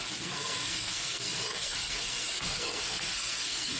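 A large pot of water at a rolling boil, with penne being stirred by a metal spoon and one sharp click of the spoon against the pot about two and a half seconds in, over the steady hiss of chicken deep-frying in hot oil.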